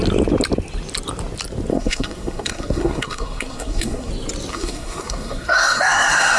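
Wet clicks and smacking of someone chewing meat off a boiled beef bone. About five and a half seconds in, a rooster crows loudly in one long call that falls in pitch at its end.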